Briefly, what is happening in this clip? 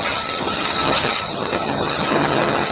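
F-35C's Pratt & Whitney F135 jet engine running steadily on deck, a dense rush of noise with a steady high whine, and wind buffeting the microphone.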